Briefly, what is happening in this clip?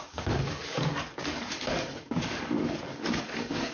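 A cardboard shipping box being cut open with scissors and its flaps pulled back.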